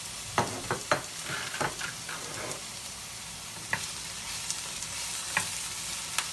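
Chopped onion and tomato sizzling in a little hot oil in a frying pan, with a wooden spatula scraping and tapping against the pan now and then as they are stirred.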